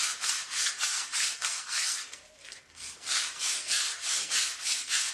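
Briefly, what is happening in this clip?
100-grit sandpaper rubbed by hand over hard, cured polyester filler on fiberglass.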